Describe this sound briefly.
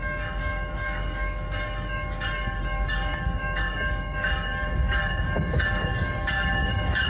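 A GO Transit bilevel commuter train's warning bell rings in a steady, regular rhythm as the train approaches.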